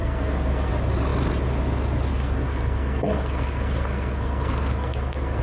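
Domestic cat purring steadily, close up. One short, loud sharp sound cuts in about two and a half seconds in, and a few faint clicks come near the end.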